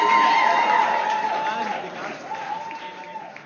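Concert audience applauding, with voices and a steady high tone held over the clapping; the sound fades out over the last two seconds.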